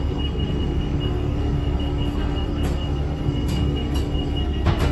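Cabin of a 2008 New Flyer D40LF diesel bus: steady low engine and ventilation rumble with a constant hum. A few sharp clicks come between about three and five seconds in.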